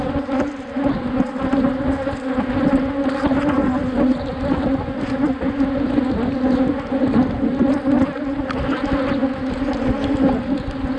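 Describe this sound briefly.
Many Africanized honeybees buzzing around an opened hive, a steady, fairly loud hum that holds the same pitch throughout.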